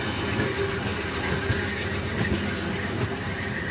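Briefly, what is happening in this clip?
Amtrak Amfleet passenger coaches rolling past as the train pulls out of the station: a steady rumble of wheels on rail.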